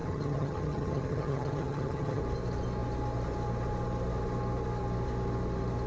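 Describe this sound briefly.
Farm tractor engine running steadily under load, with a low, even hum, while it drives and pulls a PTO-driven rotary hay rake. It is picked up close to the engine from the tractor's hood.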